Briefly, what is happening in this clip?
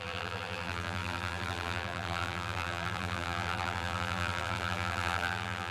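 Diesel engine of an XCMG backhoe loader running at a steady low speed as the machine drives off a trailer ramp.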